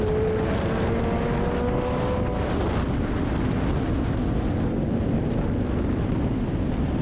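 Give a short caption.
Sport motorcycle engine running under way, heard from the rider's seat.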